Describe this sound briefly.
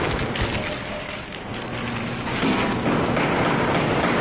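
Horizontal flow-wrapping machine running as it wraps frozen chicken blocks in plastic film: a loud, busy mechanical clatter that swells and fades.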